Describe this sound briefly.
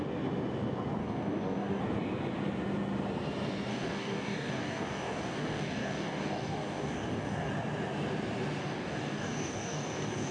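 Coupled E6 and H5 series Shinkansen trains running slowly past at close range, a steady rolling rumble and hum.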